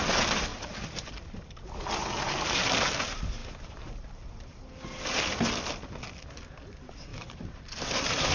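Junk rig sail being hoisted by hand: the halyard rope running through its blocks in several long hauls, with the battened sail cloth rustling as it rises. A single sharp knock comes about five and a half seconds in.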